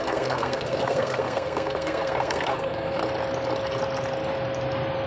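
Tap water running in a thin stream from a faucet into a basin of soapy dishwater, a steady splashing trickle, with a faint steady tone beneath it.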